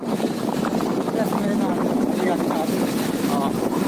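Voices talking over a steady rushing noise.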